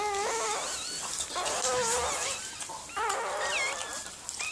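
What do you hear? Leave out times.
Newborn puppies whimpering.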